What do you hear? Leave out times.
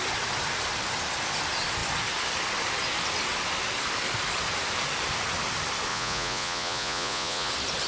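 Shallow stream water running over pebbles and stones: a low, steady rush with no breaks.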